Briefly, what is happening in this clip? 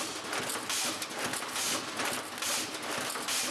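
Automated number-plate production line running.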